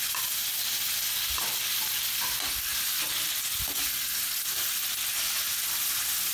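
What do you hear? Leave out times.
Marinated pork cubes sizzling in hot oil in a wok.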